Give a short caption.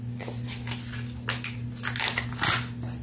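Hands handling planner stickers and tweezers over a paper page: a few soft clicks and paper rustles.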